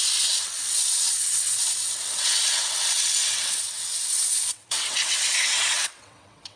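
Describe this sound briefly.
Compressed-air blow gun hissing in three blasts, blowing water off a freshly wet-blasted aluminium Yamaha Nouvo crankcase to dry it.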